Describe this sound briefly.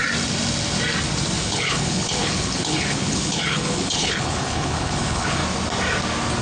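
Minced garlic frying in hot oil in a nonstick wok with a steady sizzle.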